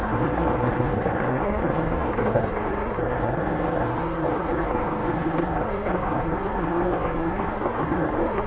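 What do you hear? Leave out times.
An engine idling steadily.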